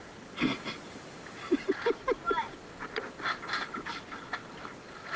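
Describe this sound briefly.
A scattering of short, sharp clicks and knocks, about a dozen.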